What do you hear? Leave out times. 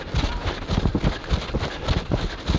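Referee's whistle.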